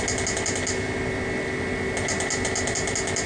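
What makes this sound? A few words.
instrument cluster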